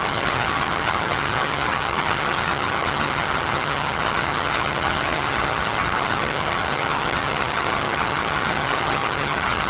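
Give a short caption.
Thunderstorm.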